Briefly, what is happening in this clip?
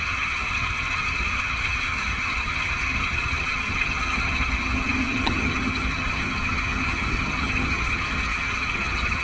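Steady rushing noise that does not change.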